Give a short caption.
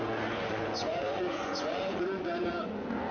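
Several stock-car engines racing on a dirt track, each revving up and falling back again and again as the cars go through the turns, the revs overlapping.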